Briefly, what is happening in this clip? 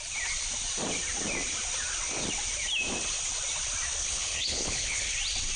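Forest ambience: a steady high insect drone.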